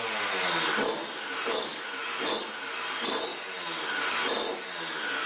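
Derbi Senda two-stroke engine, built up with an 80 cc MHR cylinder kit, PWK24 carburettor and Yasuni Cross expansion pipe, running just after a kick-start. The throttle is blipped over and over, the revs jumping and falling back about once a second. It is one of the first runs on the new setup.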